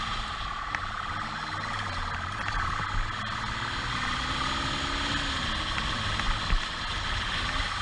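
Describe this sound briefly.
Motorcycle engine heard from the rider's own bike during a high-speed pursuit, revving up and down as it accelerates and slows, over steady road and wind noise.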